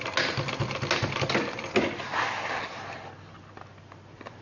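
Industrial sewing machine stitching a zip into awning fabric at a fast, even clatter, with a few sharper clicks; it slows and stops about three seconds in.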